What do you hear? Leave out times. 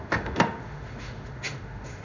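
Espresso machine pump humming steadily while a shot is pulled.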